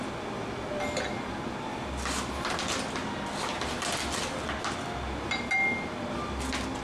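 A spoon scooping ground coffee from a paper bag into a glass French press: scattered light clinks of the spoon against the glass, with rustling of the grounds and bag in between.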